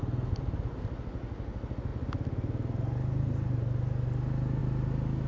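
Motorcycle engine running as the bike rides along a road: a low, steady engine note with rapid firing pulses.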